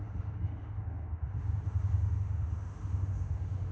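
Steady low diesel engine rumble from the locomotive of an approaching train.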